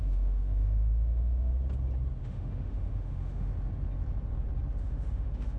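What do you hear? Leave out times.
MAN TGX 470 truck's straight-six diesel engine heard from inside the cab.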